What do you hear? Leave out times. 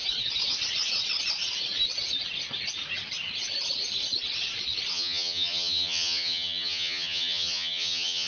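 A cage full of budgerigars chattering and chirping together, a dense, unbroken stream of quick high chirps.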